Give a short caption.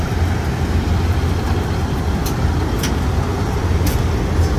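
Tow truck engine running steadily at close range, a constant low hum with a few faint clicks over it.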